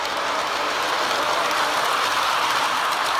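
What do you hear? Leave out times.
MTH R33 model subway train running along three-rail track.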